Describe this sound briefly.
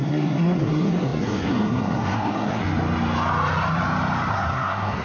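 Pickup truck engines revving hard, rising and falling repeatedly, as the tires spin in burnouts and donuts, with the rushing hiss of spinning tires underneath.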